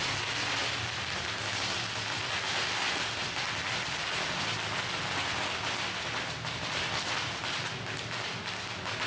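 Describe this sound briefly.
Motorcycle engines revving in short rising-and-falling blips.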